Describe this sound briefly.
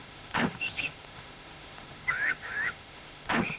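Birds chirping in short, scattered calls.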